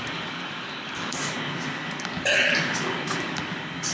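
A few light clicks from a computer keyboard and mouse as a short word is typed and a dialog button is clicked. About two and a half seconds in there is one short, louder vocal sound from the room.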